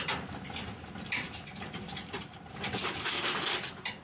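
Plastic sheeting on a greenhouse hoop frame rustling and crackling as it is handled, in several short irregular bursts, the loudest cluster about three seconds in.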